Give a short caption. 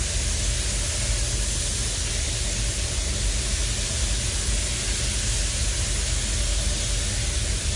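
Air spray gun hissing steadily as paint is sprayed onto a masked bus body, over a steady low hum.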